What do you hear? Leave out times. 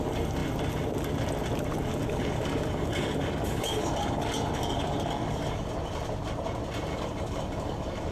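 Stainless steel stock pot lid clinking against the pot, about six sharp metallic clinks that ring briefly.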